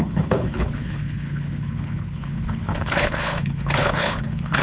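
Recoil starter of a Ryobi RY253SS two-stroke string trimmer pulled three times on full choke, each pull a short rasping whir under a second apart, starting about three seconds in. A steady low hum runs underneath.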